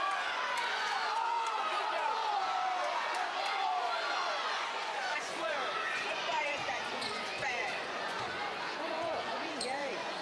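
Crowd of spectators talking and calling out in a school gymnasium, with many voices overlapping, and a basketball bounced on the hardwood floor at the free-throw line.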